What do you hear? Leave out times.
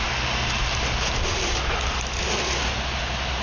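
Road traffic on a wet, slushy street.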